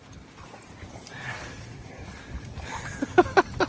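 Dogs playing on a muddy beach: soft footfalls and scuffling in the wet sand, then a dog barks about four times in quick succession near the end.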